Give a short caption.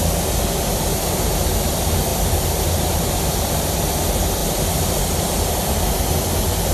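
Paint booth air running with a steady low rumble throughout.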